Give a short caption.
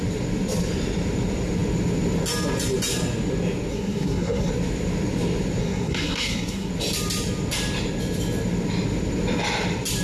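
Metal spatulas clacking and scraping on a teppanyaki griddle: irregular sharp clacks, some in quick clusters, over a steady low rumble.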